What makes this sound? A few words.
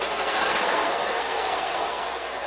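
vehicle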